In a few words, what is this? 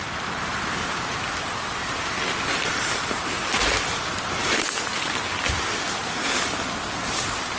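footsteps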